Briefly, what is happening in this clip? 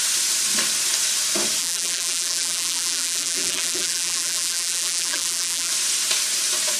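Square sausages and chopped onion sizzling steadily in frying pans, with scattered sharp clicks and scrapes of a utensil against the pans.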